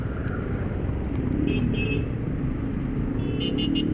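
Motorcycle engine running steadily under a low rumble of wind and road noise. Two clusters of short high beeps come through, one around the middle and one near the end.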